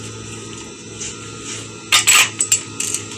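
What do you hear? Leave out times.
Cloth rustling as the freshly stitched dress is handled and turned.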